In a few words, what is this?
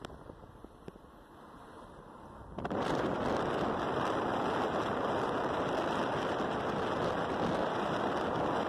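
wind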